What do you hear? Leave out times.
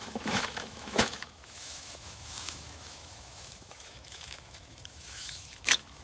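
Hand picking through grass and matted plastic litter: rustling and crinkling, with irregular sharp clicks and ticks of small plastic pieces such as bottle caps.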